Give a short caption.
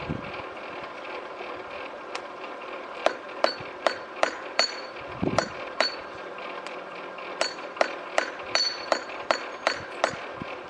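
Hand hammer striking hot high-carbon steel on a small anvil made from a section of rail, drawing the bar out thin.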